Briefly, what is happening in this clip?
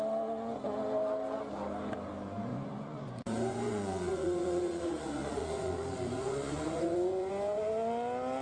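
Superbike engines at a drag strip.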